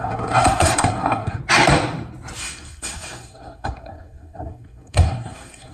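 Knipex Cobra pump pliers being fitted and worked on a black plastic pipe fitting clamped in a bench vise: metal jaws clacking and scraping against the fitting, with sharp knocks about a half and one and a half seconds in and again near the end.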